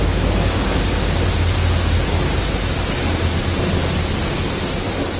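Small oxy-acetylene torch flame hissing steadily, faint, with a low hum underneath, as it heats a work-hardened copper strip to anneal it. Near the end a short, louder, muffled sound.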